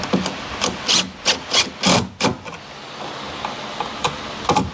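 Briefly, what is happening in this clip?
Cordless drill driving screws into a wooden post in short trigger bursts, fastening a screw-in electrical box. There are two runs of about half a dozen quick bursts each.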